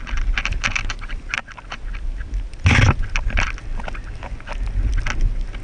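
Wind buffeting a body-worn camera's microphone during a descent on snow, with edges scraping and chattering over the snow in repeated short bursts. There is a louder, longer scrape about two and a half seconds in.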